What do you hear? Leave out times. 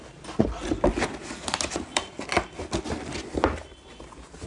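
Cardboard laptop box and its inserts being handled and set down on a counter: rustling and scraping with scattered knocks.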